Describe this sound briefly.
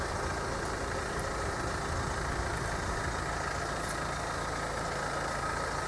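BMW 120d's four-cylinder turbodiesel idling steadily.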